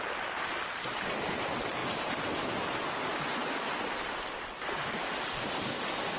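Sea surf washing on a beach, a steady rush of waves that eases and swells again near the end, with wind buffeting the microphone.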